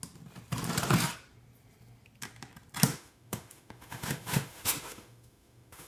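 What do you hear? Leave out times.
Box-cutter knife slitting the packing tape along the seam of a cardboard box in several scratchy strokes with scattered clicks.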